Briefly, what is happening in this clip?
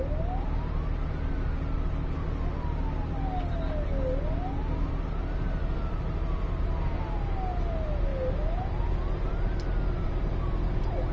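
Fire engine siren heard from inside the cab, wailing in repeated sweeps.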